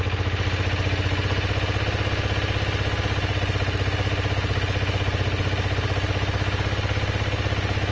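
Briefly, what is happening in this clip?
1988 Kawasaki EN450's parallel-twin engine cranked on the electric starter in three tries. The first two are short and don't catch.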